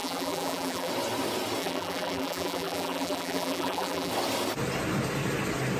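Handheld shower sprayer running, water spraying steadily onto a dog's fur and into a bathtub. The sound changes abruptly about four and a half seconds in.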